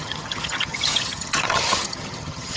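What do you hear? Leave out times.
Cockles and clams being rinsed by hand in seawater to wash off the sand: water sloshing, with about half a dozen sharp clicks and knocks scattered at irregular intervals.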